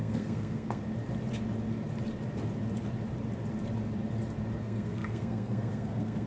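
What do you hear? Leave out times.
Hand squelching and squishing raw mutton pieces coated in spices and mustard oil in a steel bowl, with scattered small clicks. A steady low hum runs underneath.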